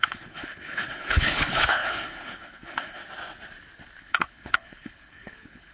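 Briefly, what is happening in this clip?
Riding noise from a camera mounted on a moving recumbent trike: a low rolling rush with scattered sharp knocks and rattles from bumps in the path.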